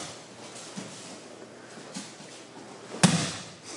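An aikido partner's breakfall onto a padded tatami-style mat: one loud thud about three seconds in as the body lands, after a few faint knocks and shuffles of bare feet and cotton uniforms.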